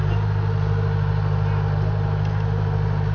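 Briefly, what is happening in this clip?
Small Komatsu crawler dozer's diesel engine running steadily as it pushes soil.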